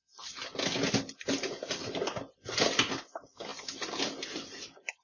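A hand working crumbly cookie dough against a glazed clay dish as flour is mixed in, rubbing and scraping in about four long strokes that stop about five seconds in.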